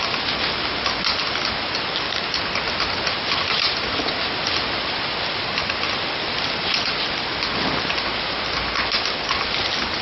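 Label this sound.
keyboard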